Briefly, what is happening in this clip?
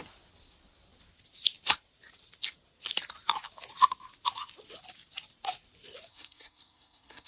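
Glossy slime being mixed and squished by hand, making irregular sticky clicks, pops and crackles.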